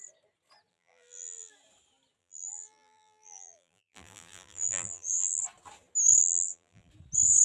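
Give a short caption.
Oriental magpie-robin nestlings giving repeated high, short begging calls.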